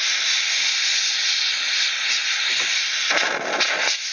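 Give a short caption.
MAP gas and oxygen torch flame hissing steadily as it heats a crucible of sterling silver scrap that is just turning molten.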